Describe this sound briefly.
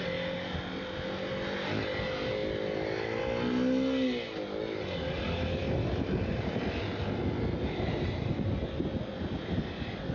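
Honda CB125F's small single-cylinder engine running as the motorcycle filters through slow traffic, with road and traffic noise.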